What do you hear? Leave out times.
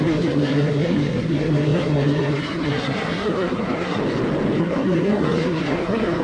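Aircraft engines running loud and steady.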